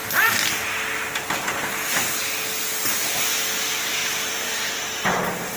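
Vacuum-chamber helium leak tester running with a steady machine hum. A rush of air comes about half a second in, with a few clicks after it, and an abrupt burst of air and door noise comes near the end as the machine's pneumatic chamber doors open.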